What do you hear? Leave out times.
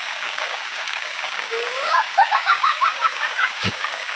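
Steady heavy rain falling.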